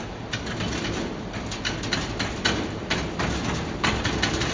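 Hand rammer pounding molding sand down into a flask: repeated dull thuds, a few a second at an uneven pace, as the sand is packed around the pattern.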